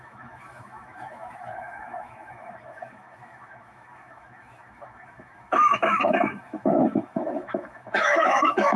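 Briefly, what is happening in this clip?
A person coughing in two loud fits.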